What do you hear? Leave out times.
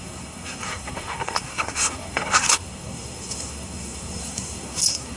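Scratchy rustling through grass with a few sharp clicks and taps.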